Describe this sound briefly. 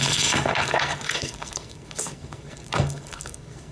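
A deck of tarot cards shuffled by hand.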